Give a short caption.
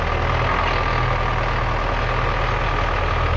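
Tractor engine running steadily under load while pulling a SWAN AGRO NSEJT RT200 rotary tiller through the soil.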